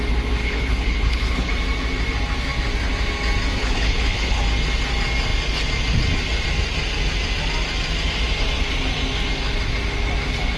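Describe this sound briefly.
A truck engine idling steadily, with a constant high whine over the low rumble.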